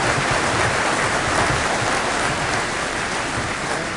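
Audience applauding steadily, easing off slightly towards the end.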